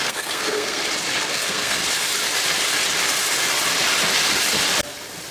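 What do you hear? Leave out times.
Chicken pieces sizzling in hot oil in a frying pan as they are turned with a spatula.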